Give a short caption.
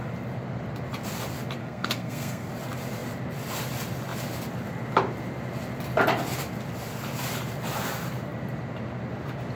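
Butcher's knife knocking against bone and the cutting counter while boning out a backbone with ribs: a few separate sharp knocks, spread out, over a steady low hum.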